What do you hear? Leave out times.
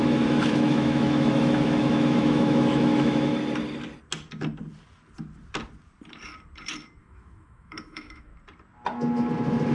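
Atlas-built Craftsman metal lathe running steadily under power, its spindle turning a small rod in the three-jaw chuck while a cut is taken.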